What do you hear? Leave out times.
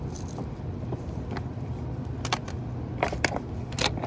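Scattered short clicks and small metallic rattles of fishing tackle being handled.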